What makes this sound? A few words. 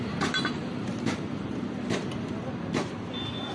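knocking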